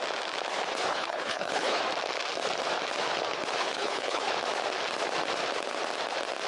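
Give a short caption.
Fireworks display: a rapid, unbroken string of bangs and crackling from bursting shells. The sound is thin, with little low end, from a mediocre microphone.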